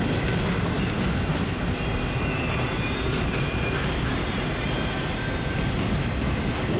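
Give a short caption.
Intermodal freight train rolling past, its steel wheels running on the rails in a continuous rumble and clatter.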